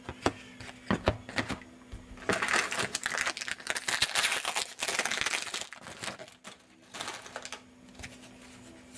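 Trading cards and their packaging handled by hand: scattered clicks and taps, with a stretch of crinkling and rustling from about two and a half to five and a half seconds in.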